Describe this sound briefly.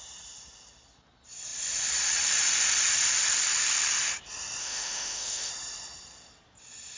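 Common European viper (adder) hissing.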